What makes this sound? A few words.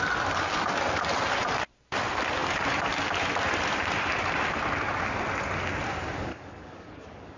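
crowd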